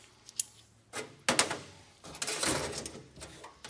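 Parts of a torn-down CP4 high-pressure fuel pump being handled on a metal workbench: a few sharp metal clinks and knocks, the loudest about one and a half seconds in, with scraping and rustling between them.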